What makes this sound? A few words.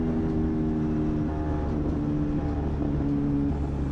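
motorcycle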